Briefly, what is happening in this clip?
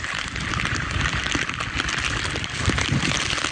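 Heavy squall rain pelting down in a dense, steady hiss, with gusting storm wind rumbling on the microphone.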